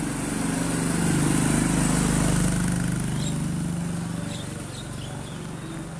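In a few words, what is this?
motor scooter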